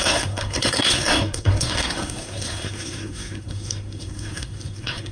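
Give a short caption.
Crinkling and crackling of plastic being handled, in short bursts. It comes in two spells.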